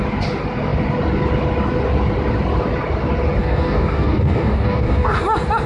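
Uneven low rumble of wind on the microphone under a steady mechanical hum from the plant. About five seconds in there is a brief, short voice-like call.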